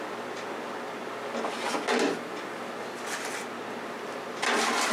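Metal wire rack and a foil muffin tray knocking and scraping as the tray is slid into a countertop air fryer oven: one sharp clack about two seconds in and a longer clatter near the end.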